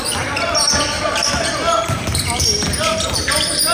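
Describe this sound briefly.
A basketball being dribbled on a hardwood gym floor during play, a run of sharp bounces, with voices of players and onlookers in the background in the large gym.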